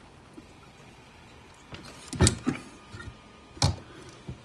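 A few sharp knocks and clunks as a plastic-and-metal RC crawler is handled and tipped over on a work mat: two knocks about two and a half seconds in and another near four seconds.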